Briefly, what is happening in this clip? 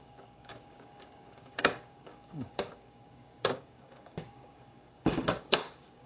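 Snap-fit back cover of a Dell Inspiron 3477 all-in-one computer clicking into place as it is pressed down along the edge: a series of sharp clicks at irregular spacing.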